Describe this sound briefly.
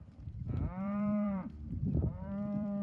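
Black Angus cows and calves mooing and bawling, one call after another with many overlapping, some low and some higher-pitched.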